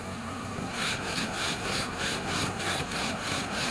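Wooden bow-drill spindle grinding in a hearth board as the bow is drawn back and forth: a regular rasping that starts about a second in, about three strokes a second.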